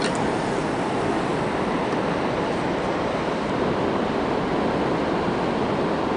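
Steady rush of a large, fast-flowing river running over rapids.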